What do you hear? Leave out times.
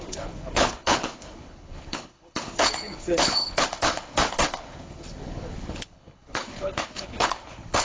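Pistol shots in rapid pairs and strings, fired in competition, with short breaks between groups. Some hits leave a brief metallic ring from steel targets.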